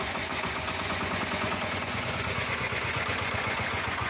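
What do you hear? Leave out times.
Single-cylinder diesel engine of a Kentavr 1010DE walk-behind tractor idling steadily, with an even diesel clatter.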